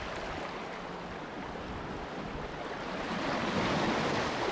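Small waves washing over shoreline rocks, one surge swelling louder about three seconds in, with wind on the microphone.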